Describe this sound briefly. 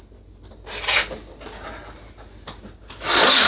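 Cardboard toy box being cut open with scissors and unpacked: scattered clicks, scrapes and rustles of cardboard and packaging.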